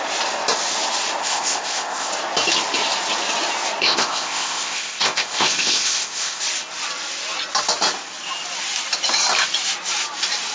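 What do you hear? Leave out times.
Noodles stir-frying in a wok over a high gas flame: a steady sizzle and burner hiss, with a metal ladle scraping and knocking against the wok again and again.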